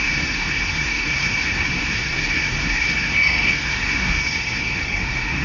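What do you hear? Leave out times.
Aero L-29 Delfín's Motorlet M-701 turbojet running at ground idle: a steady high whine over a low rumble.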